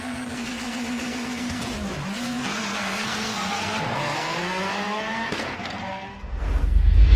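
A car engine accelerating hard through the gears. Its note climbs and drops sharply at two gear changes, about two and four seconds in, then a loud low rumble comes in near the end.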